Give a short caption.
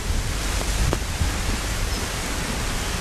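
Steady hiss with a low rumble underneath: wind and rain noise on the microphone in wet, misty weather.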